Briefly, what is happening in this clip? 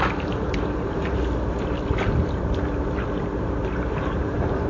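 Sloshing and splashing of feet and hands in shallow muddy paddy water.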